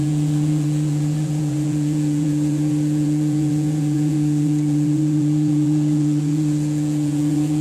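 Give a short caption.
Automatic facial tissue log saw cutting machine running: a steady low motor hum with a thin, high steady whine above it.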